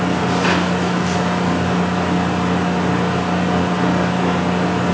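Steady low hum with an even hiss underneath: background room noise during a pause in speech.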